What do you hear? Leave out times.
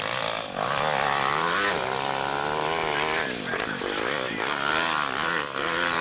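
Coolster pit bike's small single-cylinder engine revving up and down repeatedly as it is ridden around a dirt track, over a steady rushing noise.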